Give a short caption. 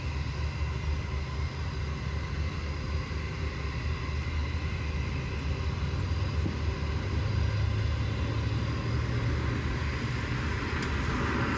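Airbus A319's twin jet engines running at taxi power: a steady rumble and whine.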